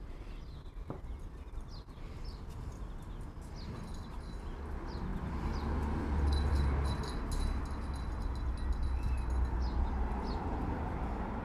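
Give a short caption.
Small dogs scuffling on paving stones as they wrestle.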